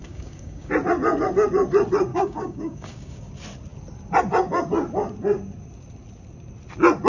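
Dogs barking in three bouts of quick repeated barks, about four or five barks a second: one starting about half a second in, a shorter one in the middle, and another near the end.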